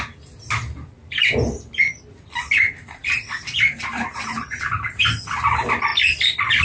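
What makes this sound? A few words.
budgie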